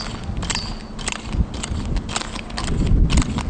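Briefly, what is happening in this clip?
Pogo stick bouncing on asphalt.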